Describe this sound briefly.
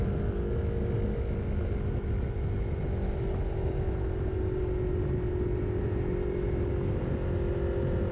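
Aprilia Tuono V4 Factory's V4 engine running at high revs on the move, heard on board with heavy wind rush on the microphone. The pitch holds nearly level with small rises and falls.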